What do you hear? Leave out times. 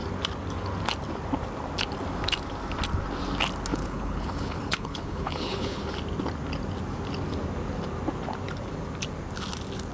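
Close-up chewing and crunching of crispy batter-fried mushrooms, with many sharp, irregular crackles of the crisp batter between wet mouth sounds.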